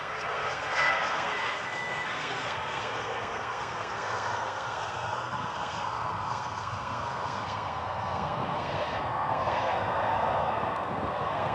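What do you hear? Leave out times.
KLM Cityhopper Fokker 70 jet airliner landing.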